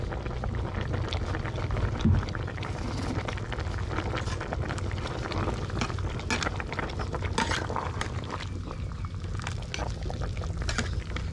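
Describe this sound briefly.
A metal ladle clinking and scraping against an aluminium pot and bowl while boiling chicken soup is stirred and ladled out, over the steady hiss of the boiling pot.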